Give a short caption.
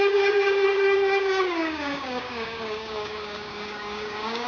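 Small motor of a 1/16-scale radio-controlled tunnel-hull powerboat whining as the boat runs on the water. The pitch drops and climbs several times with the throttle.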